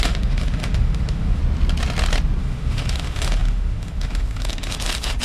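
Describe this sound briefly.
Plastic pouch of dry cat food crinkling as it is handled and shaken out, with kibble rattling into a plastic tub.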